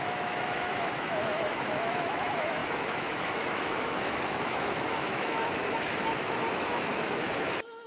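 Heavy rain pouring down, a dense, steady hiss. It cuts off abruptly near the end.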